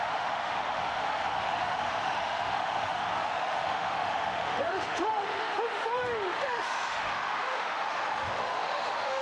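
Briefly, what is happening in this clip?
Basketball arena crowd noise, a loud steady roar of cheering throughout, with sneakers squeaking on the hardwood court and the occasional thud of the ball bouncing.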